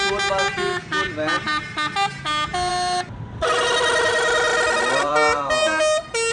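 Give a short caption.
A bus's multi-tone 'telolet' horn playing a quick tune of short notes.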